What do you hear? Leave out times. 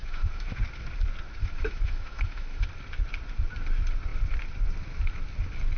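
Mountain bike ridden fast over a rough gravel and dirt track: a steady rumble of the tyres with the bike rattling over bumps in many short knocks, and wind buffeting the microphone.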